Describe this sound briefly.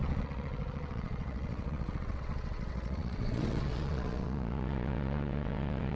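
John Deere L120 lawn tractor engine running as it tows a brick-weighted plug aerator across the lawn, a rough steady rumble with a few clicks and rattles.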